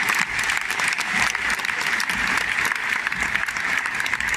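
Crowd in a packed bullring applauding: dense, steady clapping.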